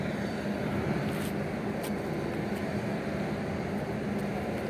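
A 2,086-TEU container ship's engines and machinery running with a steady low drone as the ship passes close by, with a few faint ticks.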